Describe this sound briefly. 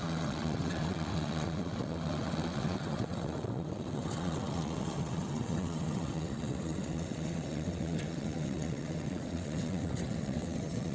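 Combine harvester running steadily, a loud, even mechanical din of engine and machinery.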